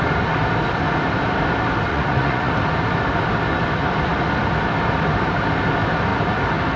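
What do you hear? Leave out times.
Cabin noise on the upper deck of a JR East E4 series Max double-decker Shinkansen running at speed: a steady rumble and rush with faint steady tones.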